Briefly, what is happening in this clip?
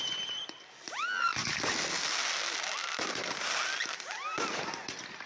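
Fireworks display: repeated sharp bangs of shells bursting all through.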